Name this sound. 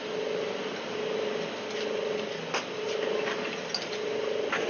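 engine parts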